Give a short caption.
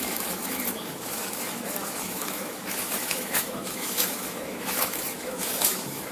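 Plastic courier mailer bag crinkling and rustling as it is torn open and handled by hand, with irregular sharp crackles.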